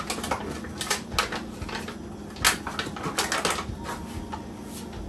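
Light, irregular clicks and taps of kitchen utensils and containers being handled, several a second, while flour is got out for dumpling dough.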